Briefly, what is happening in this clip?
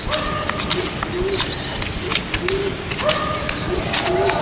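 Forest birds calling.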